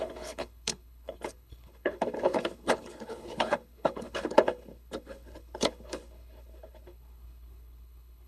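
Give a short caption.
Handling noise.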